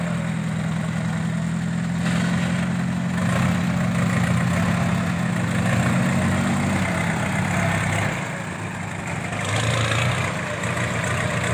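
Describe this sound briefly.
Farm tractor's engine running at a steady speed.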